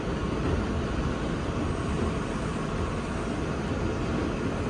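R142 subway train running at speed on elevated track, heard from inside the car: a steady noise of wheels on rail and running gear, heaviest in the low end.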